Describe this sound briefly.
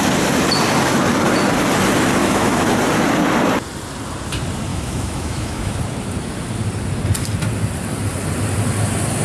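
Trams running on street track: an articulated tram rolls past close by, its wheels and running gear loud on the rails.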